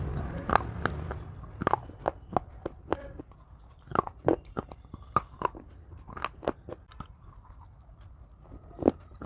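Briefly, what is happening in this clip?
Baked clay pipe being bitten and chewed close to the mouth: an irregular run of sharp, dry crunches and cracks.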